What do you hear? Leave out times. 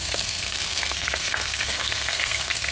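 Chopped, freshly washed leafy greens sizzling in a hot steel kadai of frying garlic and chilli paste as handfuls of leaves are dropped in. It is a steady hiss with many small crackles.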